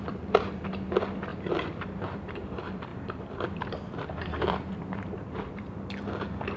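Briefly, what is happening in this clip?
A person chewing and crunching food close to a clip-on microphone.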